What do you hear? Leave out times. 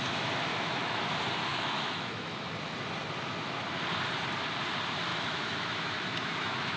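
Sea waves washing onto the shore.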